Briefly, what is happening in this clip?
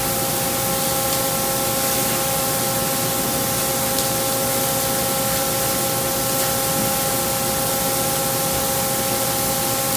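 Steady hiss of burger patties sizzling on a hot gas charbroiler.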